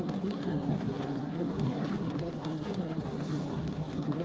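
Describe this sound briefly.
Steady low rumble of a car driving on wet city streets, heard from inside the cabin, with rain on the windshield and the wipers running.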